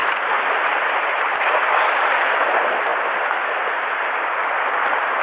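Sea surf washing over shore rocks: a steady, even hiss of breaking water with no separate crashes standing out.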